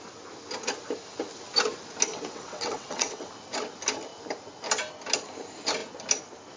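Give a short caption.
Metal drive-engagement linkage of a Snapper Ninja lawn mower being worked back and forth by hand, engine off.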